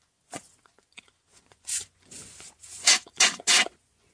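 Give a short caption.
Plastic straw rasping in a small plastic cup at the last of a fizzy candy-soda foam. A few scattered strokes come first.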